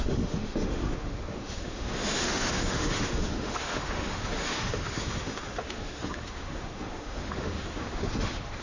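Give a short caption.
Wind buffeting the microphone and water rushing and slapping against the hulls of a Hobie Adventure Island sailing trimaran moving fast in strong wind.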